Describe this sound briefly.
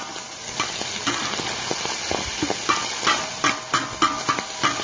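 Sausage browning and sizzling on a hot steel plow-disc cooker, a steady sizzle throughout.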